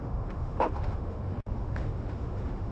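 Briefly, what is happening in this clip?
Outdoor ambience while walking a woodland trail: a steady low rumble with a few scattered light clicks and crunches underfoot.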